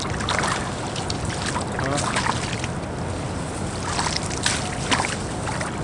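Handling noise as an angler lands a hooked eel among bankside reeds: scattered rustles and short clicks over a steady low rumble.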